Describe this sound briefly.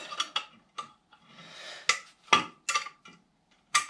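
Irregular metal clinks, taps and scrapes as a furnace's gas manifold and gas valve are handled with hand tools, with short squeaks and rubbing between them.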